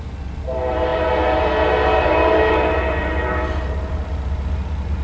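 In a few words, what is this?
train horn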